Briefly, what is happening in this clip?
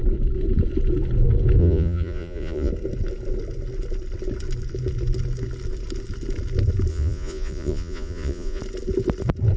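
Water gurgling and sloshing.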